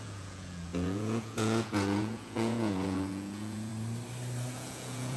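Off-road 4x4's engine revving in several short bursts, then held at a steady pitch; the note changes and turns rougher near the end.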